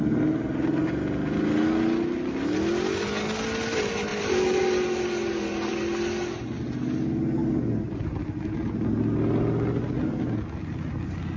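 Chevrolet Silverado pickup accelerating: the engine and exhaust note rises in pitch over a couple of seconds with a rush of wind and road noise, drops about six seconds in as it lets off, then pulls up again more gently.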